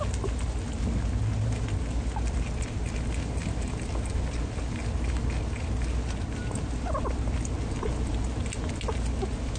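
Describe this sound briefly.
Prairie dog eating a homemade treat held in its paws, making faint, scattered little chewing sounds and small noises as it eats, over a low steady hum.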